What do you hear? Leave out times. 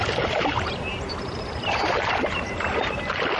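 A hooked walleye splashing at the water's edge as it is pulled in to the bank, in several irregular bursts of splashing.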